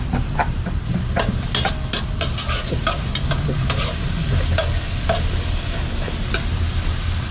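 Onions and garlic sizzling as they fry in a large steel pot, stirred with a metal spoon that clinks and scrapes against the pot many times.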